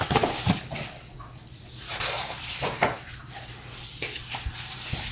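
Rustling and soft knocks of a picture book being handled, its pages moved and turned, in irregular scraping spells with a few sharp clicks.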